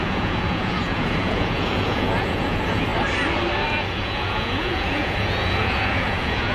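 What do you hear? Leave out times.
Boeing 747-400's four jet engines running at low thrust as it taxis, a steady rumble with a thin, steady high whine over it.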